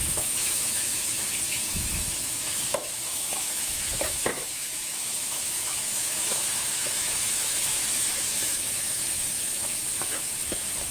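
A metal spoon tossing shredded raw cabbage, carrot and long beans in a large plastic bowl, mixing vinegar dressing into a raw vegetable pickle. There are a few sharp clicks of the spoon against the bowl, loudest between about two and a half and four and a half seconds in, all over a steady loud hiss.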